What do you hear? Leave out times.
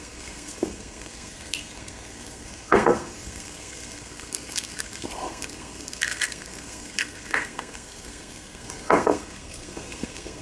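Eggs being cracked one at a time against the rim of a small glass bowl.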